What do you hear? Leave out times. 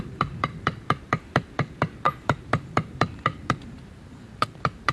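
Axe chopping into a log.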